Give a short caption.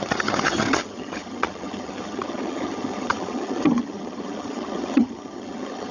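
A disturbed swarm of honey bees buzzing steadily, just shaken off a fir branch into a box.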